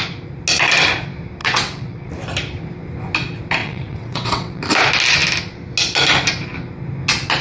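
Toy knife knocking and scraping on a small wooden cutting board as a toy cucumber is sliced: irregular clacks, with longer scrapes about half a second in and again about four and a half seconds in.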